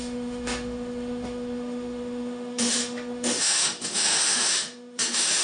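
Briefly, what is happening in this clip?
Welding.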